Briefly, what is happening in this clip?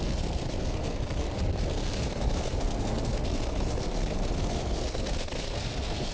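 Go-kart engine running at speed on track, its note rising and falling a little through the corners, under heavy wind noise on the kart-mounted microphone.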